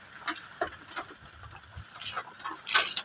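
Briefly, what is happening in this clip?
A bamboo spatula scraping and stirring food in a metal wok, in several short bouts of quick strokes.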